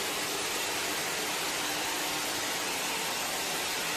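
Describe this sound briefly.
Automatic zinc spray machine spraying.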